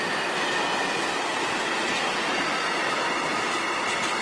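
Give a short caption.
Container-laden flat wagons of a freight train rolling past close by: steady wheel-on-rail noise.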